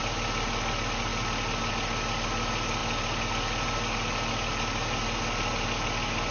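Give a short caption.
BMW M52 straight-six engine idling steadily, heard from beneath the car by the oil pan. It is running quietly and evenly on freshly changed oil, with no hydraulic lifter tick.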